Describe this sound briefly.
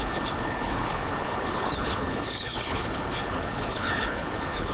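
High, thin calls of small songbirds: short falling notes in quick runs of several, repeated throughout with brief pauses.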